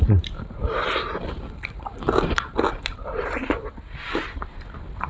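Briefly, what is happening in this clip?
Mouth sounds of eating an ice cream cone: repeated biting, chewing and wet smacking of the lips.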